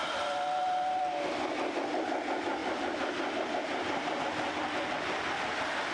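A model steam-locomotive whistle blows a two-note chord for about a second near the start. Then comes the steady rolling rumble of Lionel O gauge trains running on three-rail track, as the locomotive and its freight cars pass close by.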